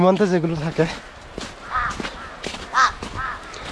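A man's voice briefly at the start, then a crow cawing several times, about two and three seconds in.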